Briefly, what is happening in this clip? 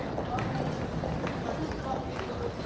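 Busy airport terminal hall: indistinct chatter of passing travellers and regular footsteps on a tiled floor as the camera holder walks.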